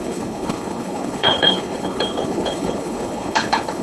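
Plastic measuring spoon tapping against the rim of a small glass jar as ground spice is knocked off into it. Two light clinks about one and a half seconds in leave a short clear ring in the glass, then several fainter clinks follow.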